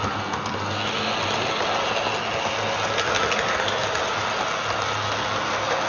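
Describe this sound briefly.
HO-scale Roco model of an NS 1100 electric locomotive running along the track with its coaches: a steady small electric-motor hum and gear whirr, with light clicking of the wheels over rail joints.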